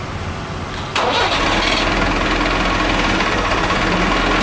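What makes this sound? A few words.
backhoe engine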